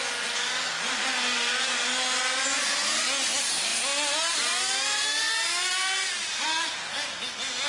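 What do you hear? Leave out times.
Several HPI MT2 nitro RC trucks' small glow-fuel engines running together, their high-pitched whine rising and falling over and over as the throttles open and close.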